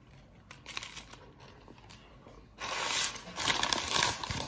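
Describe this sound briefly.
Close-up chewing of a sandwich.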